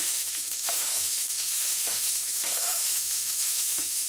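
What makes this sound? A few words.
spatula stirring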